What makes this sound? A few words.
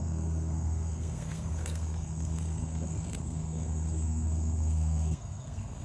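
insects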